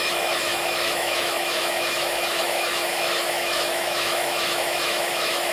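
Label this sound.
therapy wand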